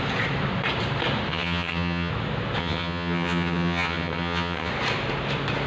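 Scattered light clicks, taps and scrapes from hand work on marble wall cladding, the sharpest about half a second in, over the steady hum of an electric fan.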